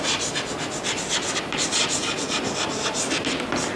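Chalk writing on a chalkboard: a run of faint, short scratchy strokes, several a second.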